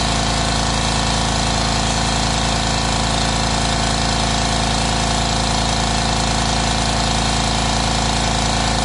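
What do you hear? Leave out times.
California Air Tools 8-gallon quiet air compressor running steadily as it fills its tank, the motor and pump holding an even hum while pressure builds toward cut-off.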